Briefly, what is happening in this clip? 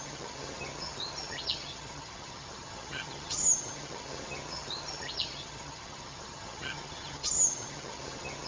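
Birds calling over a steady background hiss.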